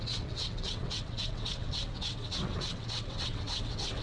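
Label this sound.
fish scaler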